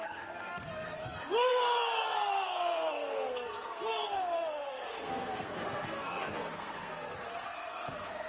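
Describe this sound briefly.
Futsal being played in a large, echoing sports hall: the ball being kicked and bouncing on the wooden court, with shouts from players and bench.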